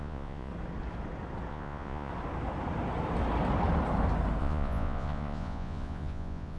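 A vehicle passing by: a noisy rumble that grows louder to a peak about halfway through and then fades away.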